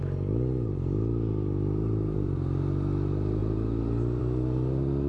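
Yamaha XJ6's inline-four engine running through an open straight-pipe exhaust, heard from the bike while riding. The revs dip and waver about half a second in, then climb steadily as the bike accelerates.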